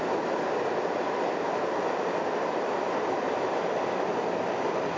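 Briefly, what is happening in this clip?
R62A New York City subway car running at steady speed through a station without stopping, heard from inside the car: a constant rumble of steel wheels on the rails and the car's running gear.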